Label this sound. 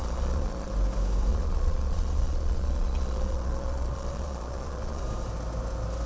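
car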